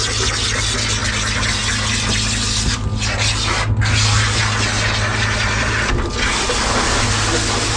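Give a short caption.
Water from a handheld shower sprayer hissing onto a wet dog's coat, breaking off briefly a few times, with a steady low hum beneath.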